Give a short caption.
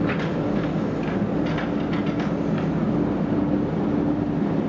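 JCB 3DX backhoe loader's diesel engine running steadily under load as the backhoe arm digs, its steady tone dropping out and returning several times. Occasional sharp clicks and knocks sound over it.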